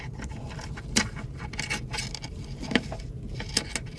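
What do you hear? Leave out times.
Small irregular clicks, scrapes and taps of a pointed hand tool picking at the leather and old stitching of a belt's buckle end, with the metal buckle now and then clinking, over a steady low hum.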